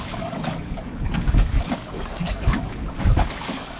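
Wind blowing across the microphone on a small boat, with irregular low thumps and knocks.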